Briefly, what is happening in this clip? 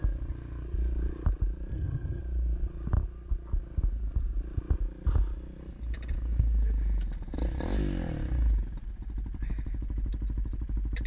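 Dirt bike engine being ridden along a trail, revving up and down, with frequent short knocks and clatter.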